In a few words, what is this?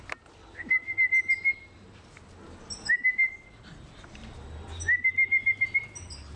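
whistle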